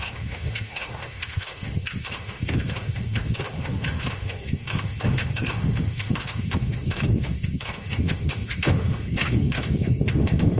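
Irregular metallic clicking and tapping of hand tools as a new steering tie rod end is screwed on and tightened, over a steady low rumble.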